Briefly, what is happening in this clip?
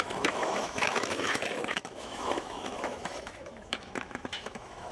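Skateboard wheels rolling on a concrete bowl.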